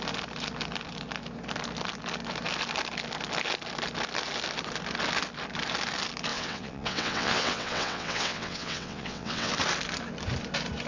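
Clear plastic poly bag crinkling and rustling as hands pull a folded garment out of it, dense irregular crackles throughout, easing a little near the end.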